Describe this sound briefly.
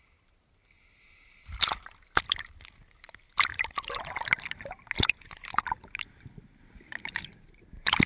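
Water splashing and sloshing against a head-mounted GoPro in its waterproof housing as a swimmer moves through shallow sea.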